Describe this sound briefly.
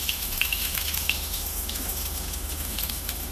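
Curry leaves frying in hot oil in a steel mesh strainer: a steady sizzle with scattered crackles, thinning out as the leaves crisp.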